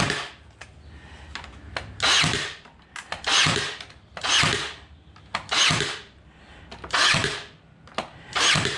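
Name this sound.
stapler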